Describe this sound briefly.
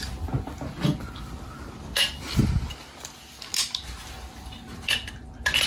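Metal parts of an AR-15 being handled and fitted back together: irregular clicks and clacks.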